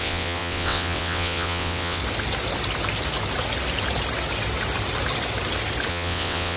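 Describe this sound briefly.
Water pouring steadily from the spouts of a bamboo-tube waterfall and splashing into an aquarium's water surface, with a low steady hum underneath.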